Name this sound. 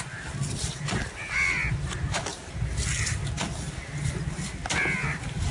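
hoe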